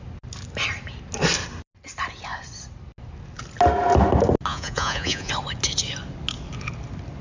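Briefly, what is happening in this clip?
Whispering, with quiet handling and chewing sounds as an avocado is handled and tasted from a spoon.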